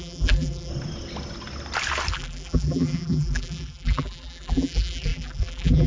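Irregular low knocks and bumps from a plastic fishing kayak and its gear on the water, with a few sharp clicks as a fishing rod and reel are handled. The loudest knocks come about five and a half seconds in, as a cast is made.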